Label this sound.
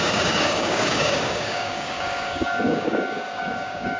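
passenger train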